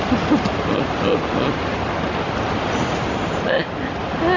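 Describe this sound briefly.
Surf breaking and washing up the shore, a steady hiss of waves.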